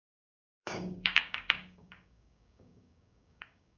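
A quick run of five or six sharp clicks or taps, then one more click near the end, over a faint low hum.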